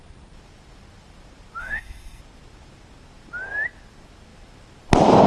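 Two short rising whistles a couple of seconds apart, then near the end a single loud rifle shot that echoes and fades slowly.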